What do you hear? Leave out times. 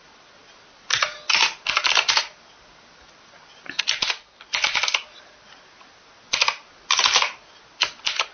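Mechanical keyboard typing in bursts of rapid keystrokes.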